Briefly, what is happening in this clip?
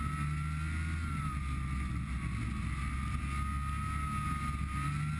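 Arctic Cat snowmobile engine running under way.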